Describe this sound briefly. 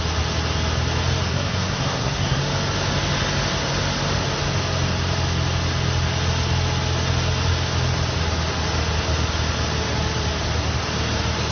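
Single-engine piston airplane's engine and propeller droning steadily, heard in the cabin during the landing approach.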